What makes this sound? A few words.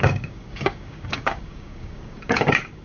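dishes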